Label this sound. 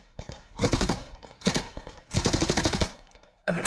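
gunfire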